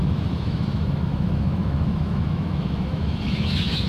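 Go-kart engine running steadily under way, a loud low drone heard from onboard, with a brief higher-pitched sound near the end.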